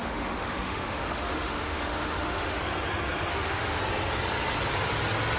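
A steady rushing, rumbling noise that slowly grows louder, with faint rising tones near the end.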